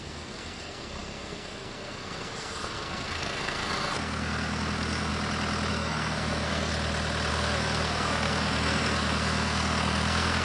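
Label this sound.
ute engine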